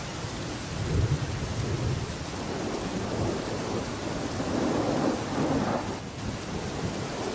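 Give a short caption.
Steady background hiss with a few louder low rumbling swells, like rain or rumble on an open microphone.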